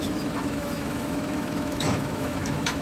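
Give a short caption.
Diesel engine of a JCB 3DX backhoe loader running steadily at work.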